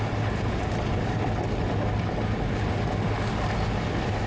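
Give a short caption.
Interior noise of a car driving on a gravel dirt road: a steady low engine hum with tyre and road rumble.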